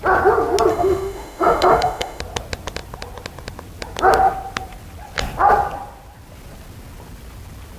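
Siberian husky gnawing a large raw bone, giving four short pitched, wavering vocal sounds and a run of sharp clicks of teeth on bone, the loudest click about five seconds in.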